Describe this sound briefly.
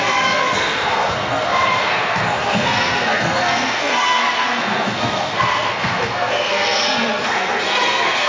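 Basketball being dribbled on a hardwood gym floor during play, with indistinct voices of players and spectators echoing through the hall.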